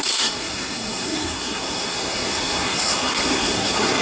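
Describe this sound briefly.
Oil sizzling steadily as green banana slices deep-fry in a steel pot.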